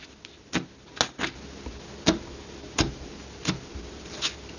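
Clay-based butter slime being pressed and poked with fingertips, giving a series of small sticky clicks and pops at an uneven pace, roughly one every half second to second.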